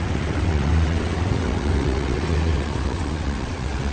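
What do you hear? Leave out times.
City street ambience.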